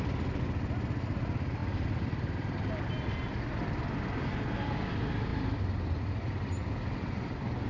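Busy street ambience: a steady low rumble of road traffic with voices around, over oil sizzling in a large wok as fritters fry. A single sharp click just after the start.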